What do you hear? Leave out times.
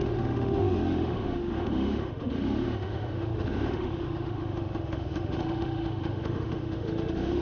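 Beta enduro motorcycle engine running at low revs with repeated throttle blips as the bike crawls over rocks, with occasional knocks.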